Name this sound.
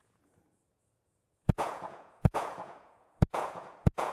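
pistol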